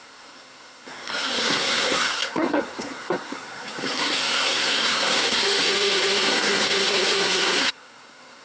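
Black+Decker cordless drill boring through an old wooden shovel-handle grip, running in two spells with a few sharp knocks between them about two and a half seconds in. The second run is steady and cuts off suddenly near the end.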